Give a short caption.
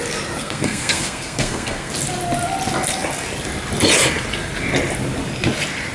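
Soft sounds of eating rice and curry by hand: faint wet mouth clicks and smacks of chewing, now and then, with fingers squishing and mixing rice on a steel plate.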